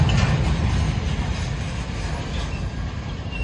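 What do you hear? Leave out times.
Covered grain hopper cars of a freight train rolling past: a steady low rumble of steel wheels on rail.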